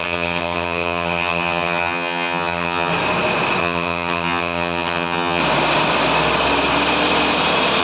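Bus engine and road noise heard from inside a moving bus: a loud, steady rumble with a thin, steady high whine above it.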